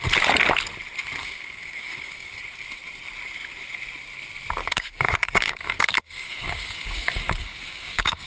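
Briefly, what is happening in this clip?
Water sloshing and splashing around a helmet camera's waterproof housing.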